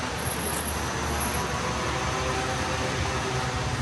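City street traffic: a steady hum of passing vehicles, with a low engine rumble growing louder near the end.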